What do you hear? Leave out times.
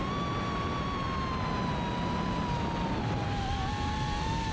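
QAV cinewhoop FPV drone's motors and ducted propellers whining in flight, heard close up from the drone's onboard camera over a rushing noise.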